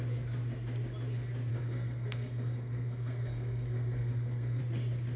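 Steady low hum with faint scuffling from a cat and puppy play-wrestling on a leather couch, and one sharp click a little over two seconds in.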